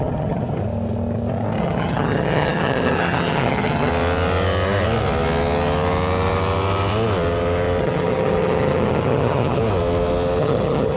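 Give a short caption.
Underbone racing motorcycle's single-cylinder engine at full throttle in a drag run, heard from a camera mounted on the bike. Its note climbs and drops back at each of about five upshifts.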